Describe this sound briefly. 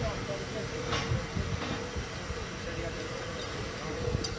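Steam locomotive Flying Scotsman (LNER A3 Pacific) standing with steam hissing from its cylinder drain cocks, a faint steady tone running through it and people's voices in the background.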